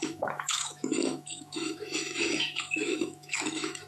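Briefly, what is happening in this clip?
Close-miked eating of a thin, translucent pink sweet: many short crackling bites and wet chewing and mouth sounds.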